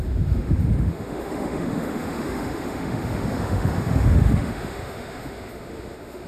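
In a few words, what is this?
ocean surf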